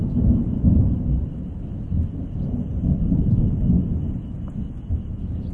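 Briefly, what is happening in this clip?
Rolling thunder.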